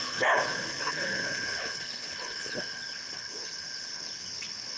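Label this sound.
dog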